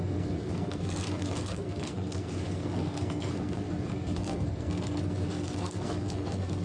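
Crinkling of a clear plastic package being handled and opened, in many short irregular crackles, over a steady low hum.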